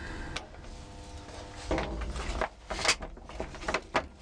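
Electric windscreen wiper motor on an MTZ-80 tractor cab running the wipers over a wet windscreen, newly wired and working: a steady motor hum with several sharp knocks.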